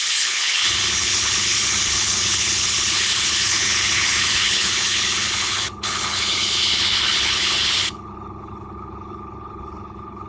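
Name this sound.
airbrush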